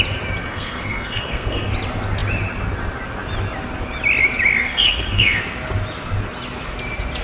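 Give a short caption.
Handheld angle grinder with an abrasive disc cutting through an iron bar: a steady grinding hiss.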